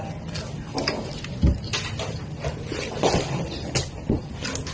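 Eating buttered shrimp by hand: chewing, lip smacks and finger licking, with several short sharp clicks as the shrimp is pulled apart.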